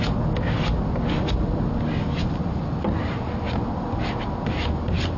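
Short scratchy rubbing strokes, about two a second, as a squeegee is worked over a vinyl decal to press it onto the trailer's side, over a low rumble. One sharper click about two and a half seconds in.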